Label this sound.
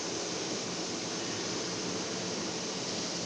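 welding machine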